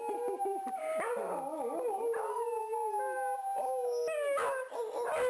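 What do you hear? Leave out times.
Several beagles howling together in a chorus: long, overlapping howls that each slide slowly down in pitch.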